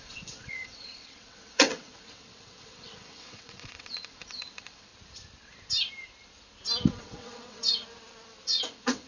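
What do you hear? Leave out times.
Bees buzzing faintly as they fly around lavender, the hum rising and fading as they pass.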